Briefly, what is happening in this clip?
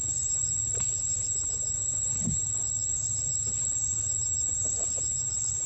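Steady high-pitched insect drone.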